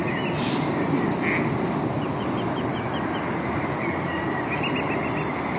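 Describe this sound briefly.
Mute swan cygnets giving short, high peeping calls in scattered runs, over a steady low background rush.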